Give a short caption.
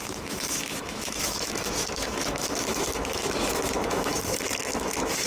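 Thin plastic packaging bag crinkling and rustling continuously as it is handled and pulled open by hand.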